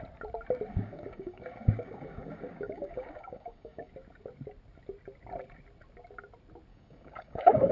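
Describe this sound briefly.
Muffled underwater sound heard through a submerged GoPro camera housing: river water gurgling and crackling around it.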